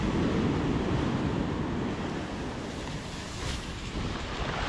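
Surf breaking and washing up the sand, with wind buffeting the microphone.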